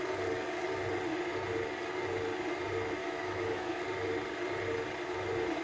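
KitchenAid stand mixer running steadily, its wire whisk beating batter in a steel bowl, with a motor hum that throbs about twice a second.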